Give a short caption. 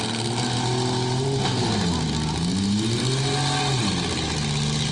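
Compact demolition derby cars' engines revving, their pitch climbing and falling again and again as the cars accelerate and back off around the arena.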